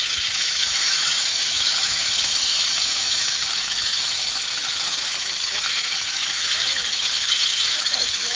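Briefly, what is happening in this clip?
Pellenc battery-powered olive harvesters, their vibrating combs on long poles beating through the olive branches: a steady, high, hissing rattle of combs and leaves.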